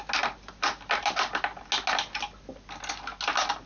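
Lipstick tubes and small plastic makeup items clicking and clattering as they are rummaged through on a makeup shelf: a quick, irregular run of sharp clicks.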